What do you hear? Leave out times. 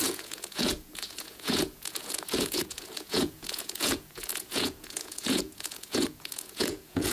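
Glossy slime mixed with small beads being squeezed, poked and folded by hand.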